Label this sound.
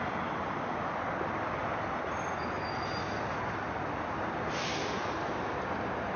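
truck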